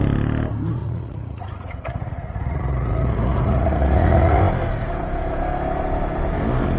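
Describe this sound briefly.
Motorcycle engines revving while riding.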